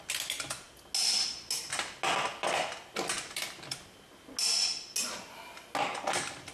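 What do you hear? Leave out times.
Torque wrench tightening lug nuts: runs of light ratchet clicks.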